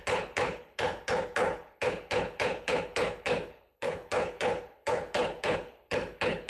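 Claw hammer tapping the top of a Ryobi door latch installation tool, driving its blades into the edge of an interior door to cut the outline of the latch recess. Quick blows about three a second, in four runs with short pauses, each with a brief ring.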